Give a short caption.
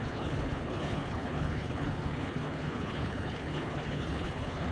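Steady machinery drone in a vehicle assembly plant, with low humming tones under a dense noise.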